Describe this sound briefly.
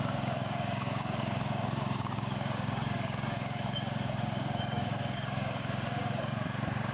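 Kisankraft KK-IC-212P power weeder's 7 hp four-stroke engine running steadily under load as its rotary tines till dry soil.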